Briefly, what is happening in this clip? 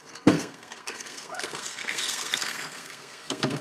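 Kick scooter clattering over tarmac: a few sharp knocks from the deck and wheels, with the rush of the wheels rolling in between.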